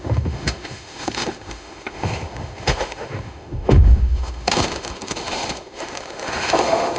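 Things being handled and moved around: a series of knocks and thumps, the loudest a little over halfway through, with rustling in between.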